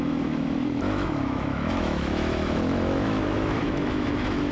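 Single-cylinder dual-sport motorcycle engine running hard on the trail, its note dropping briefly about a second in as the throttle eases, then picking back up and holding steady.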